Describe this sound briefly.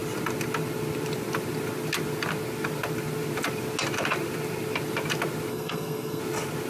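Small, irregular plastic-and-metal clicks and taps as a processor held in its plastic insertion tool is fitted onto a server CPU socket.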